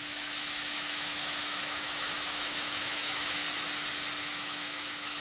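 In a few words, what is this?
sizzling oil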